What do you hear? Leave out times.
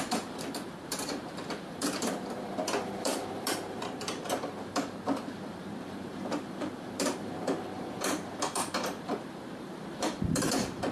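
Small metal spanner tightening nuts on slotted steel angle plates bolted to the back of a TV: irregular sharp metallic clicks and clinks, some in quick runs.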